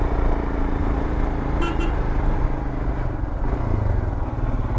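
Royal Enfield Himalayan's single-cylinder engine running under way through its stock exhaust, a steady low engine note from the rider's seat. A short, high double sound about two seconds in.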